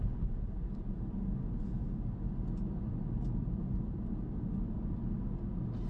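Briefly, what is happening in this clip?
A car driving at steady speed: a continuous low hum of engine and tyre noise, with a few faint ticks.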